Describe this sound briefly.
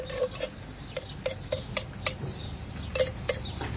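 A metal hand tool scraping and clicking against a soot-caked metal intake pipe, chipping off carbon buildup, in a run of irregular sharp clicks.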